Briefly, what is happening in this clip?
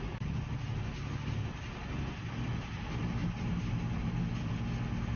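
Dump truck's diesel engine running on the road, towing a loaded-capable tag trailer.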